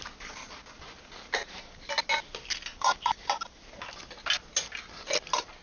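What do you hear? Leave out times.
Flat metal canning lids set down one by one onto the rims of glass mason jars: a scatter of light clicks and clinks.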